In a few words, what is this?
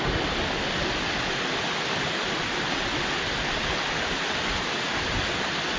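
waterfall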